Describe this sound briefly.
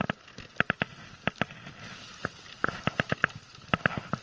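Baitcasting fishing reel clicking in short, irregular bursts of sharp ticks while a big red sea bream is played on the line.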